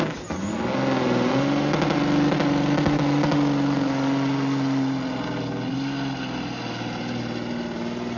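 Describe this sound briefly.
Semi truck diesel engines working hard under load while pulling a weight-transfer sled.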